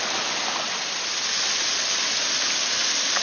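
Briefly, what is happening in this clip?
Waterfalls spilling over travertine into pools make a steady rush of water.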